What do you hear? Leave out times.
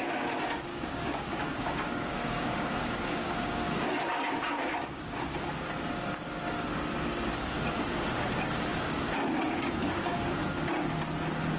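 Volvo EC55 mini excavator's diesel engine running steadily under load, while its bucket scrapes and crunches through dug-up soil and broken concrete rubble with many short knocks and cracks.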